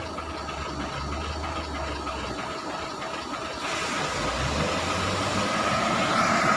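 Wheel loader's diesel engine running as the machine drives, with a low rumble and a steady whine that gets louder over the last couple of seconds.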